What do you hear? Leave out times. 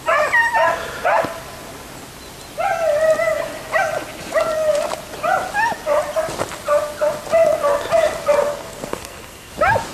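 Pack of Basset Fauve de Bretagne scent hounds giving tongue, baying in repeated bursts of high calls with several voices at once, as they work the scent trail of a rabbit.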